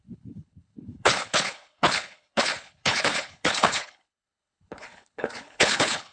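S&W M&P 9L Performance Center custom pistol firing 9mm major loads in quick pairs, about a dozen shots, with a short break partway through.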